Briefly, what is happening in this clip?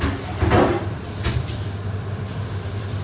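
Pot of creamy carbonara simmering on a gas hob burner.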